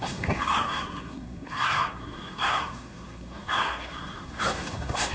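Short breathy gasps, about six of them, coming roughly once a second.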